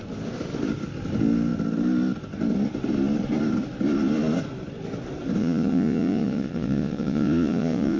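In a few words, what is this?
dirt bike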